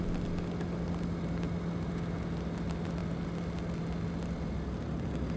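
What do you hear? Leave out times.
Kei truck engine running steadily.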